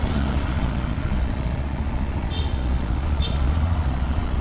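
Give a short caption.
Motorcycle engine running during a slow ride through city traffic.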